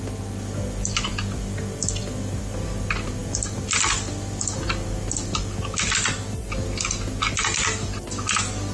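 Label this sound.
computer keyboard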